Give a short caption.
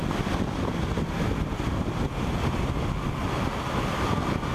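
DC2 Honda Integra race car heard from inside the cabin, lapping at speed: the engine runs hard under heavy road and wind noise.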